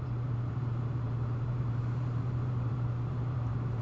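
A steady low hum with a faint even hiss above it, unchanging throughout.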